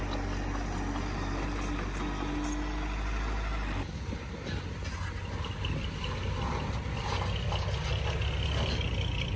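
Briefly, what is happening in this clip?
Heavy diesel engines of earthmoving machinery running steadily.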